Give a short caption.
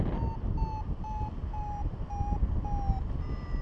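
Paragliding variometer beeping in a climb.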